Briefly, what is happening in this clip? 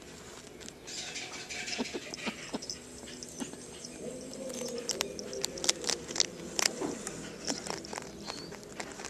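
Pet rabbit eating a treat.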